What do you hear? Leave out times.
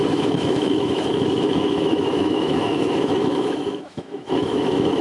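Model tethered racing hydroplane's engine running flat out, loud and steady.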